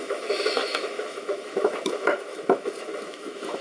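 Handling noise as a metal heat-sink plate is worked loose and lifted out of a metal chassis: light rubbing and scraping with a few sharp clicks of metal on metal, the sharpest a little past two seconds in.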